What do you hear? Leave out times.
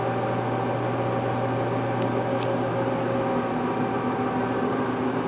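A 40-gallon Premier dual-shaft mixer running steadily on test: a constant electric-motor hum and whir as the high-speed disperser shaft spins, with liquid churning and spraying in the mix can.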